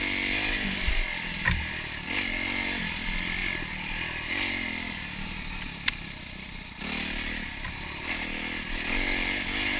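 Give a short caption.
Dirt bike engine running hard on a trail ride, its revs rising and falling constantly with the throttle.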